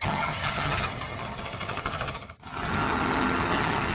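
Farmtrac 60 Supermaxx tractor's diesel engine starting up with a fast pulsing clatter. After a brief break about two and a half seconds in, it runs steadily while pulling a tine cultivator through the soil.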